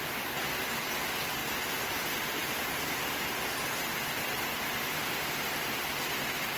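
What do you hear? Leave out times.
Heavy rain falling steadily on a corrugated sheet-metal roof and the ground around it, with water running off the roof edges.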